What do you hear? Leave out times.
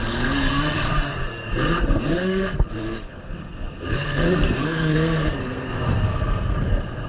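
Yamaha motocross bike's engine being ridden hard on a dirt track, its pitch climbing and falling again and again as it is throttled and shifted. A few brief lulls where the throttle is shut off.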